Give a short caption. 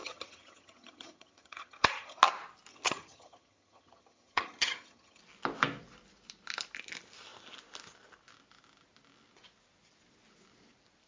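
Thin plastic film being peeled off the top of a tub of paste and crinkled.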